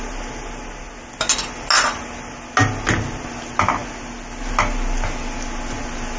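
A plastic spoon stirring beef and sauce in a wok, with a knock or scrape against the pan about once a second. The stirring works cornstarch slurry in to thicken the sauce.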